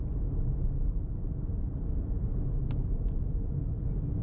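Steady tyre and engine rumble of a car at highway speed, heard inside the cabin. About three seconds in come two sharp ticks, a third of a second apart: sand and small stones thrown up on a road-works stretch striking the car.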